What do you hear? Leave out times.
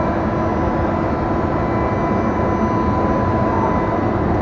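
Biesse Rover A five-axis CNC router machining a wooden board: a steady, loud machine noise with a thin high whine that comes and goes.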